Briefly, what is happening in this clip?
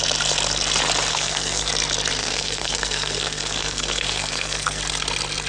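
Water pouring and trickling as sago pith pulp is washed and the starchy water drains through a net filter into a palm-leaf-stem trough.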